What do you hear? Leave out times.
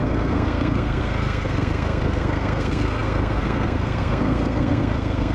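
Honda CRF450RL's single-cylinder four-stroke engine running while the bike is ridden, its note rising and falling with the throttle.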